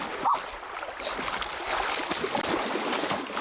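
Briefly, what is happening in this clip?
Water splashing as a person wades and crawls through a shallow river with their hands in the water, over the steady rush of the current.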